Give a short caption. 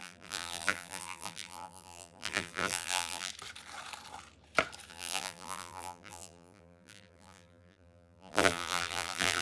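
Pringles crisps being crushed under a shark hand puppet's jaws on a plastic plate: crackling and crunching with sharp snaps as the chips break. It comes in three bouts.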